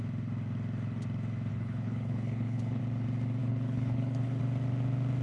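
Indian Scout Bobber's V-twin engine pulling steadily in fourth gear at cruising speed, growing slightly louder as it gains speed.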